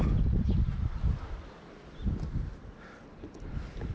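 Wind buffeting the camera microphone, a heavy low rumble for about the first second and a half that then drops to lighter gusts.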